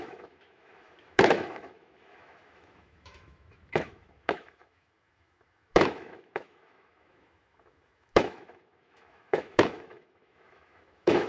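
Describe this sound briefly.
Aerial fireworks bursting in a professional display.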